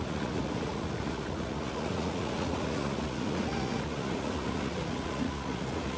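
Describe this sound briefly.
Class 323 electric multiple unit running at speed, heard from inside the passenger carriage: a steady rumble of wheels on rail with a faint steady whine.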